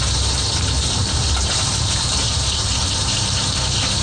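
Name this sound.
background noise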